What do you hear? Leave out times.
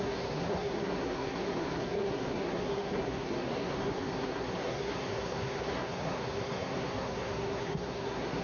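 Steady drone of distillery plant machinery, an even rushing noise with a constant hum held on one pitch.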